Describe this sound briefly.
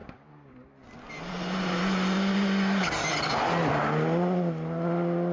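Rally car engines at high revs passing at speed, one car after another, with several quick gear changes. Each pass rises loud and fades.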